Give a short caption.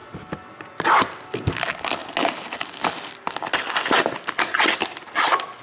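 Hands tearing open a cardboard trading-card box and crinkling its plastic shrink wrap: irregular tearing and crackling in a run of short bursts with brief pauses between them.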